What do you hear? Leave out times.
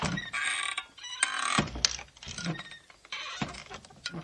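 Saloon-style swinging doors creaking on their hinges as they swing back and forth, with dull knocks among the creaks.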